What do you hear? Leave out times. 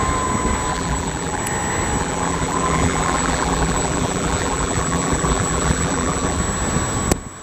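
Engine and propeller of a 75%-scale radio-controlled Piper Cub, heard through its onboard camera over rushing air. The engine runs steadily with a whining tone that sags and rises again in pitch.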